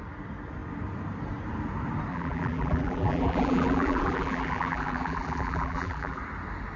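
A car driving past over the road, its engine and tyre noise swelling to a peak about three and a half seconds in and then fading.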